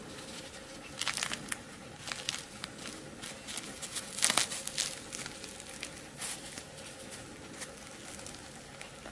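Fried yeast donut dusted with powdered sugar being squeezed and torn open by hand: faint, irregular crackles and crinkles of the crisp crust, loudest about four and a half seconds in.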